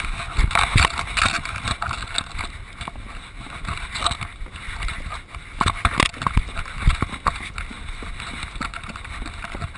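Handling noise from a GoPro camera strapped around an English setter as she moves: a steady rustle of the housing against her fur and harness, with irregular knocks and thumps as it bounces. It drops away suddenly near the end.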